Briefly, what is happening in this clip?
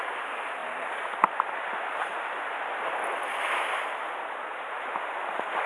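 Sea surf washing steadily against a rocky shore, with a few small sharp clicks.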